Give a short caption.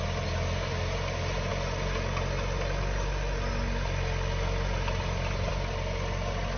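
Heavy diesel engine of earthmoving machinery running steadily.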